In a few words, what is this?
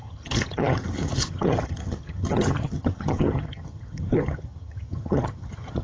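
drinking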